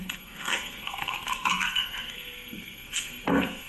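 Ring-pull lid of a tin of tuna being pulled open, with sharp metal clicks and short scraping sounds. Near the end the can is tipped over a ceramic mug and the tuna and its juice drop into it.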